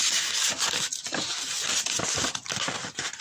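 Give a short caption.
A sheet of A4 paper being folded and creased by hand into a paper airplane: irregular rustling and crinkling with small sharp crackles.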